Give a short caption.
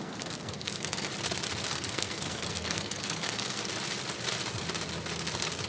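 Rain and sleet falling, a dense patter of many small impacts.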